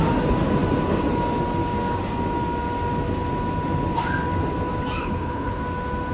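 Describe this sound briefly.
Berlin U-Bahn F79 train standing at a station.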